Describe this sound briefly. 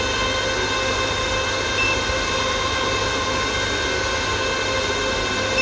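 Power inverter's cooling fan running.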